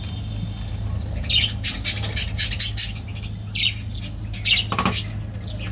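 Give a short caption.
Plastic and foil candy wrappers rustling and crinkling as they are handled, in short scattered bursts, over a steady low hum.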